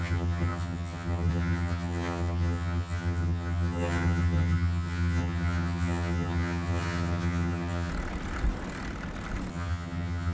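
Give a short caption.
Low, uneven rumble of wind on the microphone and tyre noise from an ICE Adventure HD recumbent trike rolling along a tarmac road.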